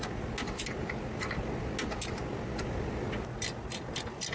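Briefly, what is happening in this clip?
Hand ratchet and ratcheting wrench clicking in quick runs as bolts are turned, over a steady background hum.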